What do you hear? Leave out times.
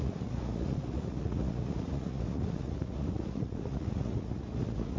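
Steady rumble of wind and tyre noise from a car driving at freeway speed, with wind buffeting the microphone.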